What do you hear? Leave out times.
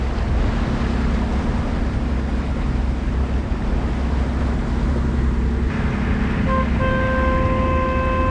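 Boat engine running steadily under way, with wind and water noise.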